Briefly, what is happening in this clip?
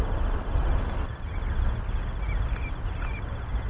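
Outdoor ambience of wind rumbling on the microphone, with a few short bird chirps over it.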